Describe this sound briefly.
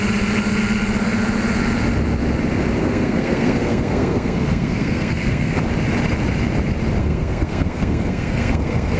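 Tricopter's electric motors and propellers humming steadily in flight, heard from a camera mounted on the craft, with wind rushing over the microphone.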